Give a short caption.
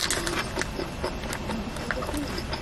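Close-miked chewing of a bite of beef shawarma wrap with lettuce and pickles.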